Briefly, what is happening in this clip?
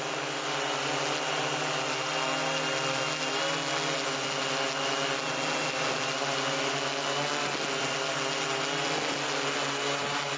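M690L multirotor drone in flight, its motors and propellers making a steady buzz with a wavering high whine.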